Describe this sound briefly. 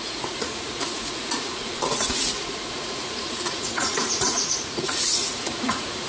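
Steel utensils clinking and knocking against a steel cooking pot as a plate of soaked rice is tipped into simmering meat stock, many sharp clicks over a steady hiss.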